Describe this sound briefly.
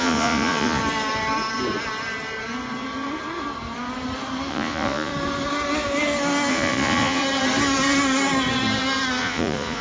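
Several radio-controlled model racing boats running at speed, their engines making overlapping pitched tones that rise and fall as the boats pass.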